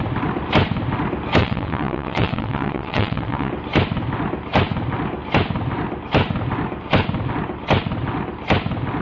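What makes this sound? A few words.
shotgun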